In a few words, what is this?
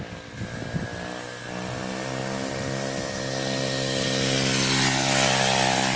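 dirt bike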